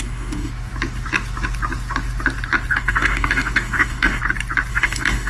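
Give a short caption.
A metal stir rod scraping and clicking rapidly against the sides of a glass measuring cup while stirring colourant and flake into liquid soft plastic, over a steady low hum.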